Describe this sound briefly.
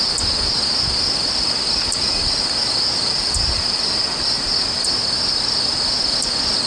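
A chorus of insects trilling steadily at a high pitch.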